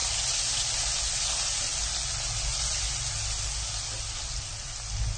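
Crushed garlic, red chilli powder, turmeric and hing sizzling in hot oil in a steel pan as they are stirred. The flame is already off, so the sizzle comes from the pan's held heat. It is a steady, even hiss that eases off slightly toward the end.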